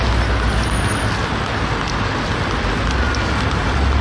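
Steady outdoor background noise with a low rumble on the camcorder microphone and a few faint light ticks.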